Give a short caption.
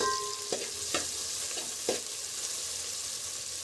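Sliced onions sizzling steadily as they fry in hot oil in a metal pot, stirred with a metal spoon.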